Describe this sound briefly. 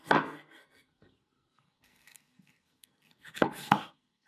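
Large knife cutting red bell peppers on a wooden cutting board: a few widely spaced cuts knocking on the board.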